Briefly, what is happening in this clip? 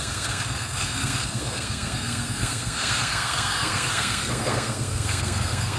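Arc (stick) welding on a scooter's steel chassis.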